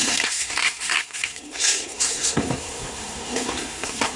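Salt and pepper grinder cranked over a frying pan in a run of short, gritty crunches, with a couple more later on. Chopped onion and garlic sizzle softly in olive oil underneath.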